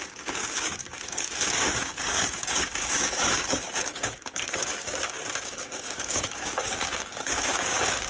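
Crinkling and rustling of cellophane and crinkle-cut paper packing shred being handled, with irregular small crackles throughout.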